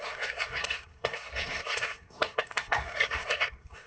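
A metal spoon stirring and scraping sauce around the bottom of a metal wok, with sharp clinks of the spoon against the pan. The stirring pauses briefly about a second in, then resumes, and stops shortly before the end.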